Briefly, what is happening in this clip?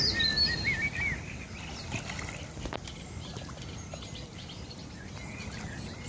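Several small birds chirping and singing over a low outdoor background rumble.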